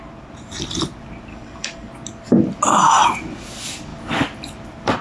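A man sipping tea with lemon from a mug: soft sips and a breathy exhale, with two light knocks of the mug being handled and set down.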